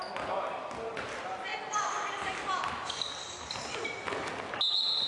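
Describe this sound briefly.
Dodgeball game in a large gym hall: balls thrown and bouncing on the wooden floor, with players' voices calling out indistinctly, all echoing in the hall.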